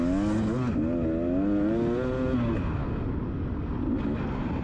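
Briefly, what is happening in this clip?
Dirt bike engine running under load as it is ridden along a trail, the revs climbing and dropping again and again as the rider works the throttle and gears.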